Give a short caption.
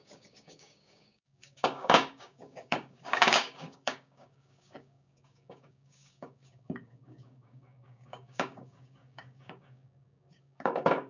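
A few scattered knocks and scrapes of hand work on wood.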